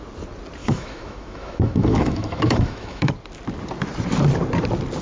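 Knocks and scrapes on a plastic sit-on-top kayak as a person climbs in and settles, with several sharp thumps among rustling.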